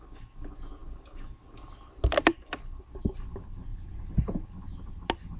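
Light clicks and taps of small makeup items and cases being handled and set down: a quick cluster of three sharp clicks a little over one and a half seconds in, then single taps every second or so.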